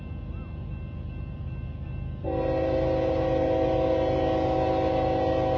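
Canadian National freight locomotive's air horn sounding one long chord that starts abruptly about two seconds in, over a steady low rumble. It is the train's warning as it nears the grade crossing.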